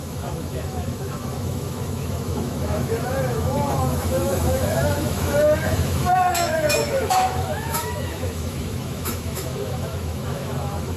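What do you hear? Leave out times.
Meat and vegetables sizzling on a steel teppanyaki hotplate.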